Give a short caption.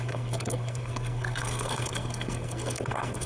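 Hands handling parts on an Onan generator beside its carburetor.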